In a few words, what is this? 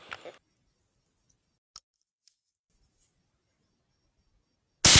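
rifle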